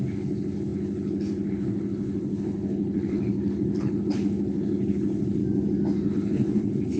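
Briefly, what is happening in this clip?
A steady low hum throughout.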